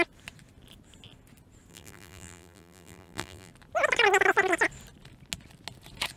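Taped cardboard mailer box being cut open with a knife and its flaps folded back: quiet rustling and scraping of cardboard and packing tape, with a few sharp clicks. A short pitched sound about four seconds in is the loudest moment.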